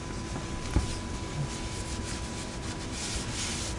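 Hands rubbing and stroking a small dog dressed in a padded nylon jacket, with soft fabric rustles near the start and again near the end and one small knock about half a second in. Under it runs the steady hum of a diesel parking heater blowing warm air into the car.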